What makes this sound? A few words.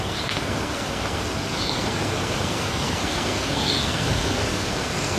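bird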